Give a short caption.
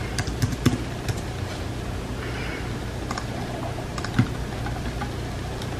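Typing on a computer keyboard.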